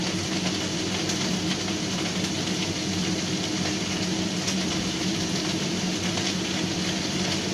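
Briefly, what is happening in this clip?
Vegetables and pork sizzling as they stir-fry in a wok over a gas flame, a spatula stirring and tossing them, with a few sharp knocks of the spatula against the pan.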